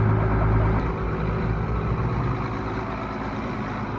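Diesel farm tractor engine running under load while towing a car on a chain: a steady low drone that turns into a rougher, pulsing throb about a second in.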